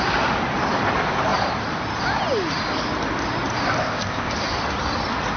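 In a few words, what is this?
footsteps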